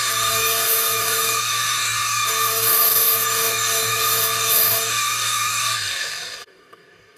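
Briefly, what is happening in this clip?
Small metal lathe turning brass bar stock: a steady motor and spindle whine, with the hiss of the tool cutting the brass coming and going.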